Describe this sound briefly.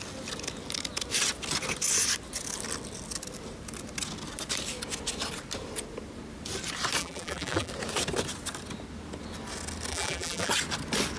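Small scissors cutting thin printed card, in an irregular series of short snips and crisp cuts.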